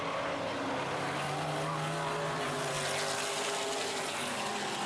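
A pack of vintage modified stock cars racing past, several engines running hard together at speed, loud and steady, with engine pitches shifting as the cars go by.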